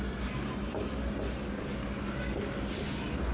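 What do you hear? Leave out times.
Marker pen scratching and tapping on a whiteboard in short strokes as words are written.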